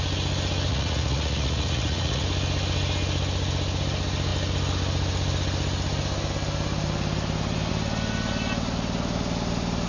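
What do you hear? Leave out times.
Antique circular sawmill sawing a pine log.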